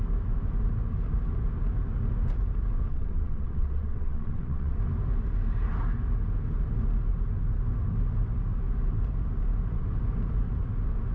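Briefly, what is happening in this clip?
A car driving along a road: a steady low rumble of tyre and engine noise that stays even throughout.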